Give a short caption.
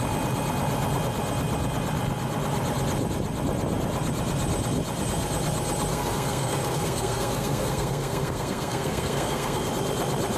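Robinson R66 helicopter running on the ground with its main rotor turning: a steady, loud engine whine and rotor noise that holds unchanged throughout.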